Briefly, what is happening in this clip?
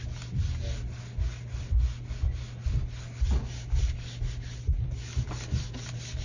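Hands rubbing and burnishing a sheet of paper pressed onto a gel printing plate, a fast papery swishing of many short strokes, to lift the paint into a print.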